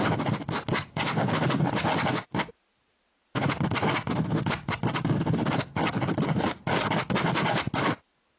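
Felt-tip marker scratching across paper in quick strokes while writing, in two stretches with a short pause about two seconds in.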